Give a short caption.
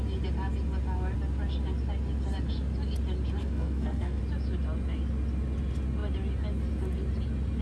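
Airliner cabin noise in flight: the jet engines and airflow make a loud, steady low rumble, with faint voices of people in the cabin.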